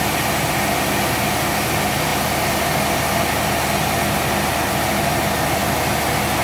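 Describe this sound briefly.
A large band sawmill running steadily.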